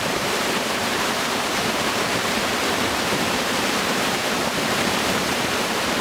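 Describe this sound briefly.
Waterfalls swollen with spring snowmelt, a loud, steady rush of falling and churning water.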